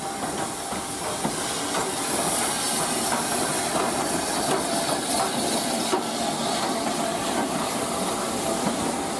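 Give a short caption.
Southern Railway S15 class steam locomotive No. 847 and its coaches passing slowly: steam hissing and wheels clicking over the rail joints. The sound grows louder as the train draws near, and the clicking thickens as the coaches roll by. A faint steady tone runs underneath.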